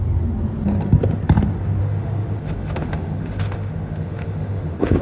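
Raw chopped vegetables tipped into a stainless steel pot, the pieces knocking against the metal and each other in a scatter of clicks and thuds. The loudest knocks come about a second in and again about four and a half seconds in.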